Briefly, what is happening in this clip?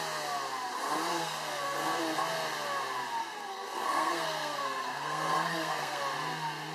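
Car engines running.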